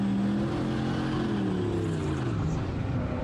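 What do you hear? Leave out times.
Drag-racing car at full throttle down the strip.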